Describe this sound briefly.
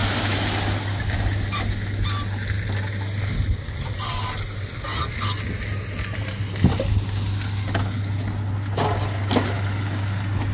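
Drum concrete mixer running with a steady low hum, under scattered knocks and scrapes of shovels and a wheelbarrow.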